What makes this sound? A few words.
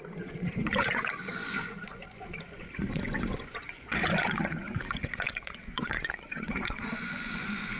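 bubbles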